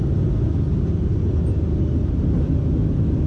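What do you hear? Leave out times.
Steen Skybolt biplane's piston engine and propeller running as a loud, steady low rumble, heard from the open cockpit.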